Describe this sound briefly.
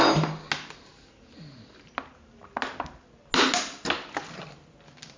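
Handling noise.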